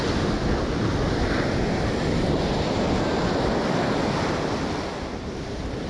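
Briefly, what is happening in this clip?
Ocean surf breaking and washing up a sandy beach, with wind buffeting the microphone.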